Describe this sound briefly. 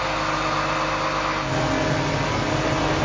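Hesston WR9900 self-propelled windrower's diesel engine started up.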